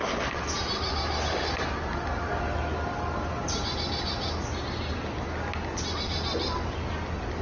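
Outdoor ambience with a repeated high, buzzy animal call, each about a second long and opening with a short downward sweep, coming every couple of seconds. A few sharp clicks stand out, the loudest about five and a half seconds in.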